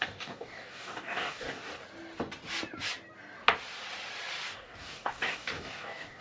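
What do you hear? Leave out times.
Wooden rolling pin rolling out dough on a wooden board: irregular rubbing with scattered wooden knocks and clacks.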